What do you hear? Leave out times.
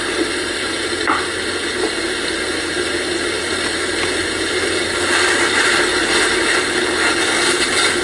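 Plates and food being handled on a stone kitchen countertop.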